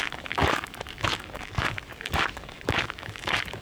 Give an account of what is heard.
Sound effects > Human sounds and actions
A recording of me walking outside on a gravel path in a pair of walking boots.
foley, footsteps, outdoor, recordings, walking